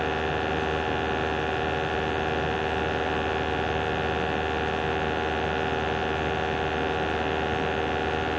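Steady electric hum of a small running motor, several steady tones held without change.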